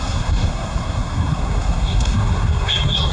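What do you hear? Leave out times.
Gulls calling.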